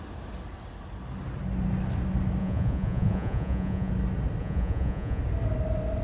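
A New York City subway train in the station: a low rumble that swells about one and a half seconds in, with a steady hum for a few seconds, brief higher tones, and harsh bursts of noise near the end.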